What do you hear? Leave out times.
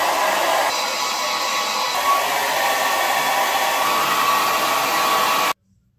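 Handheld hair dryer blowing steadily, a rush of air with a faint steady whine, drying long wet hair.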